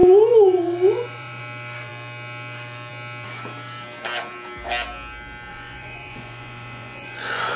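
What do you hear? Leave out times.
Corded electric hair clipper running with a steady buzz throughout.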